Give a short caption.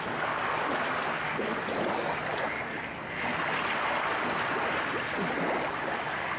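Small waves washing steadily on a lakeshore.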